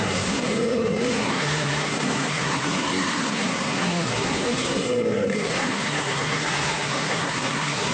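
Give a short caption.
Toro CCR 2450 snowblower's two-stroke engine running and surging.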